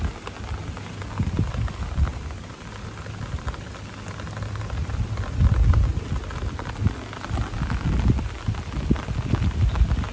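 Light rain falling on pond water and leafy vegetation: a steady patter of many small drops. Low rumbling bursts come through underneath, strongest about five and a half seconds in.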